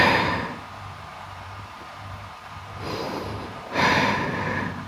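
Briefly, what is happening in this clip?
A person's slow, deep breathing while holding a yoga stretch.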